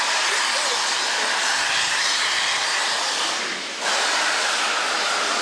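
Robert Dollar No. 3 steam locomotive venting steam in a loud, steady hiss at track level, which dips about three and a half seconds in and then comes back abruptly at full strength.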